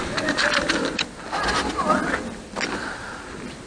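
Footsteps on loose gravel and handling knocks from a hand-held camera, with two sharp clicks, one about a second in and one near three seconds.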